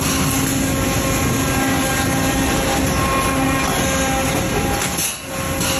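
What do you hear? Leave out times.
Roll-fed plastic thermoforming machine running: a steady industrial hum and clatter with scattered sharp clanks and knocks.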